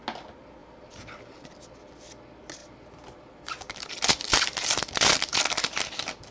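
A Topps Allen & Ginter baseball-card pack wrapper being torn open and crinkled by hand. A few light rustles come first, then a dense burst of crackling from about three to six seconds in.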